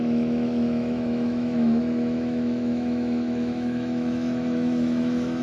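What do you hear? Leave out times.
Diesel pickup truck's engine running hard under full load as it pulls a weight-transfer sled.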